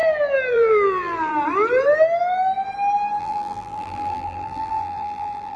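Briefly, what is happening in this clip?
Emergency vehicle siren wailing.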